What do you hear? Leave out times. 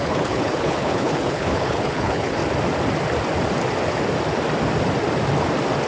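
Shallow river running over a stony bed: a steady, even rush of flowing water.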